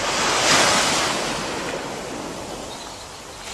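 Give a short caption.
Ocean surf washing and breaking in a steady rush.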